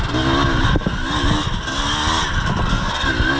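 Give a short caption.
1983 Yamaha IT 250's two-stroke single-cylinder engine revving up and down again and again under hard riding over rough trail, heard close from the rider's chest.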